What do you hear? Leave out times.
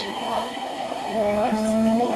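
Metro train running, heard from inside the carriage.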